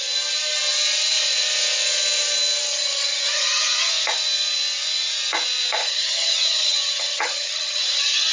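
Blade Nano QX micro quadcopter's small brushed motors and propellers buzzing steadily as it hovers, the pitch wavering up and down with throttle changes near the end. Four short sharp taps come around the middle.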